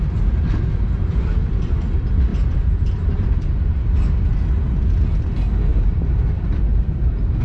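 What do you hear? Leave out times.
Boxcars of a long freight train rolling slowly past at track level: a steady low rumble of steel wheels on rail, with scattered clicks from wheels and couplers.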